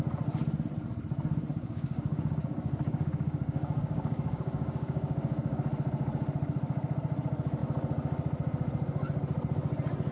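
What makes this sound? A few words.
boat motor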